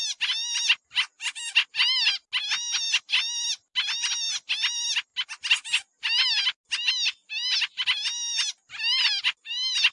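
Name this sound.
pied triller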